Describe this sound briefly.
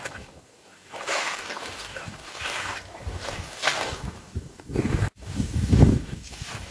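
Shallow muddy ditch water splashing and sloshing in irregular bursts as a collapsible net fish trap is pressed into it by hand and the worker wades along it.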